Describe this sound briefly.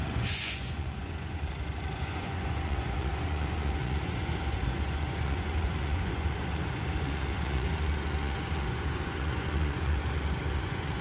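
Stationary diesel multiple-unit train idling, a steady low rumble with a faint constant whine.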